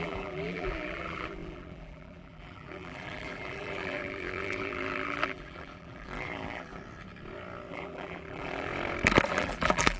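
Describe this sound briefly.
Motocross bike engine at race speed, revving up and falling back again and again as the rider accelerates, shifts and rolls off for corners, with wind rushing over the microphone.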